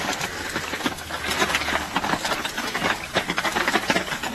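Clear plastic sheeting crinkling and rustling in quick, irregular crackles as it is pulled and tied over a rock overhang.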